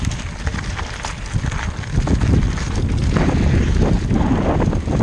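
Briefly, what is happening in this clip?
Mountain bike rolling fast down a rocky dirt trail.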